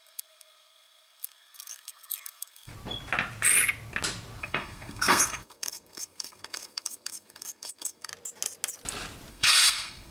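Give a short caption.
Compressed air blown into the cylinder-head bolt holes of an engine block.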